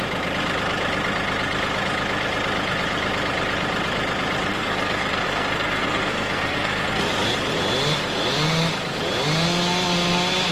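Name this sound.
chainsaw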